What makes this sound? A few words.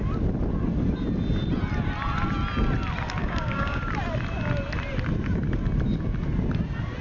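distant voices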